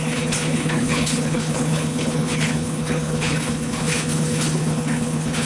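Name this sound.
washing machine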